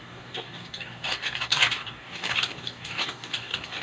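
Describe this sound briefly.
Covered pot of soup broth heating on a gas burner, giving off irregular light ticking and crackling as it comes up to the boil, over a steady low hum.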